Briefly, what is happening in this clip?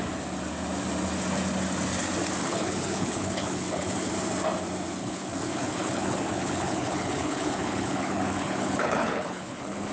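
Caterpillar 330B excavator's diesel engine running steadily under load as its demolition grapple tears at a brick wall, with scattered crunches and cracks of breaking masonry and falling rubble.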